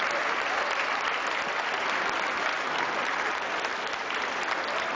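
Audience applauding: a steady clatter of many hands clapping that eases slightly in the last second or so.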